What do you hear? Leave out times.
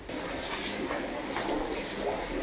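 Steady bubbling and trickling of aquarium water and aeration, with faint voices underneath. A short spoken word opens it.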